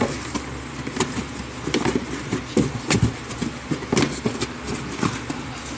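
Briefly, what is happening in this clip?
Cats batting and scratching at a cardboard box.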